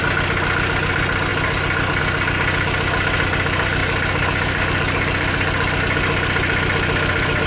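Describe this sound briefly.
Stationary diesel engine driving a band sawmill, running steadily.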